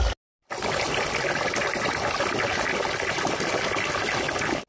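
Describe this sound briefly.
Water trickling and pouring steadily, with three short silent breaks.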